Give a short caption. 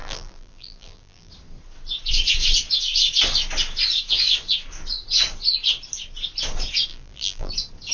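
A flock of Eurasian tree sparrows chirping busily and continuously at a seed feeder, in louder bursts, with occasional sharp knocks as the birds land and peck on the feeder.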